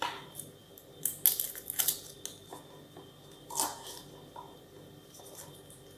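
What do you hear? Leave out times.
Small kitchen knife peeling and trimming garlic cloves and cutting on a cutting board: scattered sharp clicks, taps and short scrapes, over a faint steady hum.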